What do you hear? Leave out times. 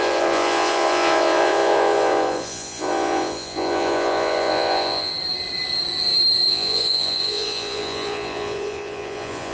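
The lead locomotive's horn, on a Norfolk Southern GE Dash 9-40CW, sounds as it passes close by: a long blast.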